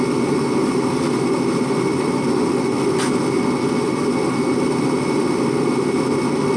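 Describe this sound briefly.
A knife cutting into a large tuna's head behind the gills.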